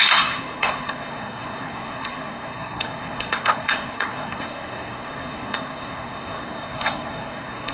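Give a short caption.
Cordless power tool run in short bursts of rapid clicking as the transmission pan bolts are snugged up one after another, with scattered single clicks between the bursts. A faint steady hum runs underneath.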